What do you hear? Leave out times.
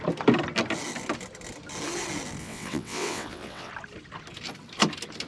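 Irregular knocks and clatter of gear handled in a small plywood sailing dinghy, over a low wash of water and wind.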